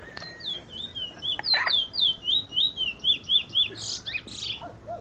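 A Trinidad bullfinch (chestnut-bellied seed finch) singing: a quick run of repeated down-slurred whistled notes, about four a second, ending in a few louder buzzy notes.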